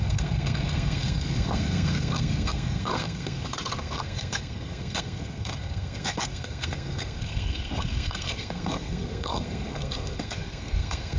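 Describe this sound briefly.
Bricklaying: a steel trowel scraping and scooping mortar and tapping hollow clay bricks as they are set in place. The result is irregular sharp clicks and scrapes over a steady low rumble.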